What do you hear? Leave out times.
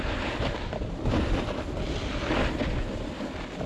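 Skis sliding and scraping over packed snow on a downhill run, with wind rushing over the microphone.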